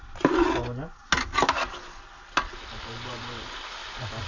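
A cooking pot being stirred with a utensil, with several sharp knocks of the utensil against the pot in the first half, then a steady sizzling hiss.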